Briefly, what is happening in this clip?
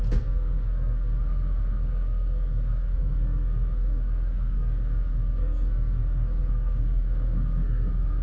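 Steady low rumble of a EuroCity passenger train running along the line, heard from inside the coach as its wheels roll on the rails.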